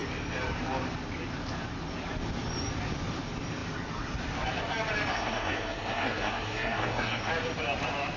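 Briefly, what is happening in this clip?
Fire engine's diesel engine running steadily at a fire scene, a constant low rumble.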